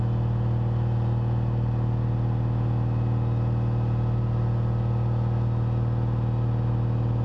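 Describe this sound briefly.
Heavy tow truck's diesel engine running at a steady, constant speed.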